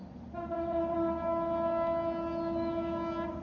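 Horn of an approaching Bangladesh Railway diesel locomotive sounding one long, steady-pitched blast of about three seconds, starting about half a second in.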